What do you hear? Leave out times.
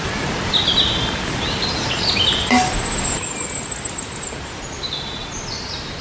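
Small birds singing in woodland: repeated short, high, falling trills and chirps over a soft outdoor background.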